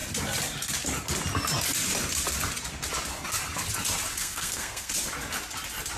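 Dog noises from a young American bully among scattered clicks and taps, with a louder rustle about one and a half seconds in.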